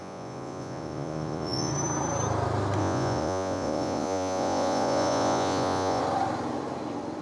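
Road vehicles passing close by. Engine and tyre noise swells to a peak about five seconds in, then fades, with a low engine hum in the first few seconds.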